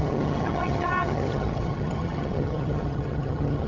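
Steady wind and sea noise on an open boat at sea, with wind buffeting the microphone. A brief high call sounds once about a second in.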